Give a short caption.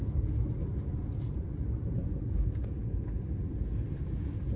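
Car driving along a road, heard from inside the cabin: a steady low rumble of engine and road noise.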